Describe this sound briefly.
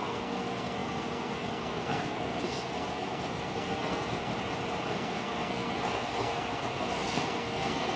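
Keihan electric train running along the track, heard from inside the front cab: a steady rumble of wheels on rail with a steady hum and occasional faint clicks.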